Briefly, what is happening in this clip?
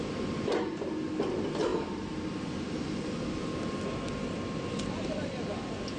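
Drilling rig floor machinery running steadily: a low, even hum with a faint steady whine.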